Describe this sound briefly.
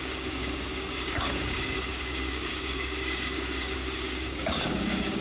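Standing steam tank locomotive 86 1333-3 hissing steadily as it leaks steam at rest.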